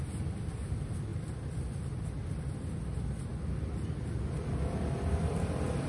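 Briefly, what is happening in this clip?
Street traffic.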